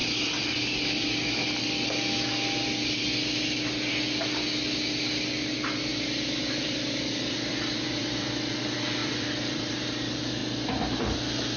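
A steady machine hum and hiss that holds even throughout, with a few light taps near the end.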